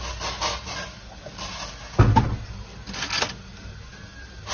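A whole octopus lowered into a stainless steel pot of water to boil: several short splashes, with a dull knock against the pot about two seconds in as the loudest sound.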